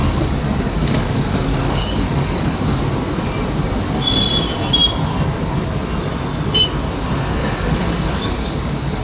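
City traffic heard from inside a moving car: a steady low rumble of engine and road noise, with a few short high-pitched horn beeps from nearby vehicles, the loudest about four and a half and six and a half seconds in.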